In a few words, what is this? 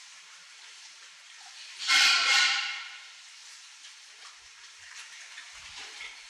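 pig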